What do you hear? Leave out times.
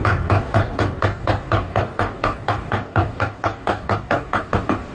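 Wooden mallet tapping a carving chisel into cedar wood.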